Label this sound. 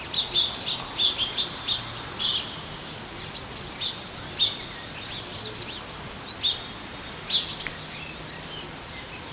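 bird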